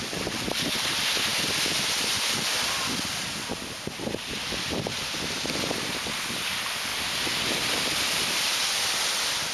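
Wind buffeting the microphone in uneven gusts over the steady wash of sea waves.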